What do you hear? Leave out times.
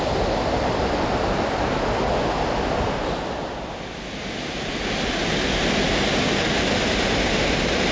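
Steady rush of water from a waterfall on the Borovniščica stream.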